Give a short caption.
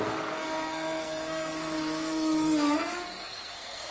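Trim router running at full speed while cutting a groove in a wooden batten.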